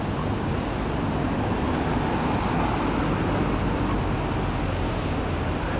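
Steady street traffic noise: an even, constant wash of sound from passing road vehicles.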